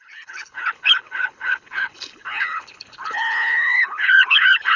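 Gulls calling: a quick series of short yelping calls, then a longer drawn-out call a little over three seconds in, and several birds calling over one another near the end.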